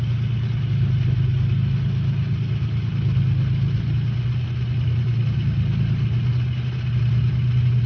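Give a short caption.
Diesel engines of a dump truck and a small crawler bulldozer running under load, a steady low engine drone. It swells a little.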